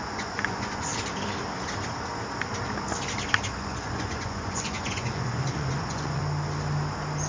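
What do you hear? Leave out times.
Hummingbirds at nectar feeders giving scattered short, high chips and chirps, over a steady high-pitched whine.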